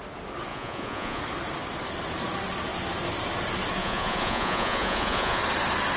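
Isuzu KC-LV380N city bus's V8 diesel engine pulling away from the stop and driving past, growing louder as it goes by.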